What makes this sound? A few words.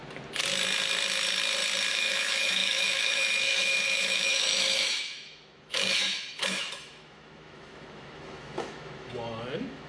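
impact wrench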